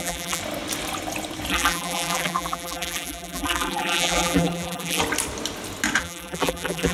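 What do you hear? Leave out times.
Steel ladle stirring raw chicken pieces through a thick, wet onion-tomato masala in an aluminium pressure cooker.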